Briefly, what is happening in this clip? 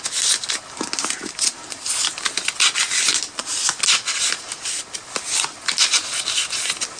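Photocards handled and slid into clear plastic binder sleeves: a steady run of small rustles, crinkles and clicks of card against plastic.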